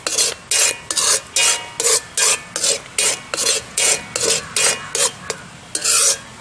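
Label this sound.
spoon scraping pan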